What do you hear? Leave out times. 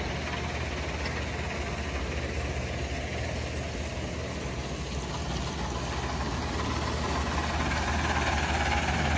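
Powerscreen Warrior 600 tracked screening plant running steadily on its diesel engine, with a low hum, and gravel clattering off its conveyors onto stockpiles.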